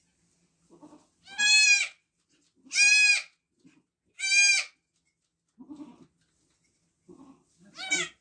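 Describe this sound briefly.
Nigerian Dwarf goat bleating.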